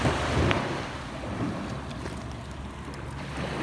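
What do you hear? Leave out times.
Small waves washing up onto the beach, rising and falling in slow swells, with wind on the microphone.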